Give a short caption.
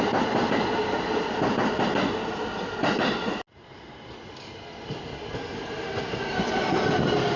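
New York City subway train running past on the far track, its wheels clacking in quick groups over the rail joints above a steady whine of wheels and motors.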